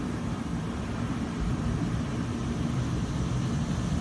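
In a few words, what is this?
background noise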